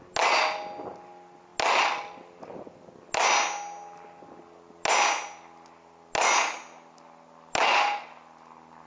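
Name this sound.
pistol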